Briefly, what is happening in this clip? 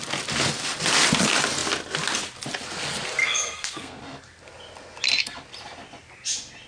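Crumpled packing paper rustling and crinkling as hands rummage through it inside a large cardboard box.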